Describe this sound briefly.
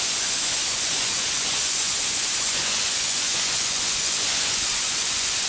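Angle grinder with a cut-off disc cutting a steel bar: a steady, high-pitched grinding hiss.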